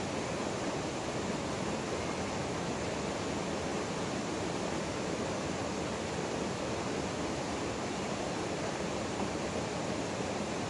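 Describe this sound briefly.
A waterfall pouring into a plunge pool: a steady, unbroken rush of falling water.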